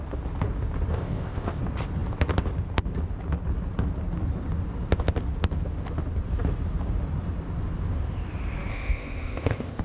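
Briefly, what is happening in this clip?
Aerial fireworks shells bursting: many sharp bangs and deeper booms over a constant low rumble.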